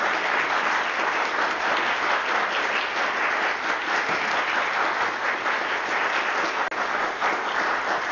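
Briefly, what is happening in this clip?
Theatre audience applauding steadily.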